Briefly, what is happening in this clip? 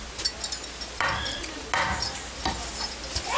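Pestle pounding a crumbly mix of ragi roti, jaggery and peanuts in a stone mortar.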